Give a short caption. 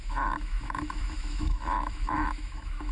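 Wind buffeting a boom-mounted action camera's microphone over the rushing and splashing of a formula windsurf board planing fast across flat water.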